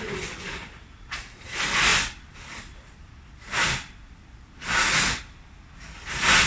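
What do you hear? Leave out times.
A person breathing close to the microphone.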